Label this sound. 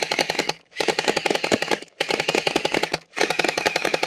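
toy gun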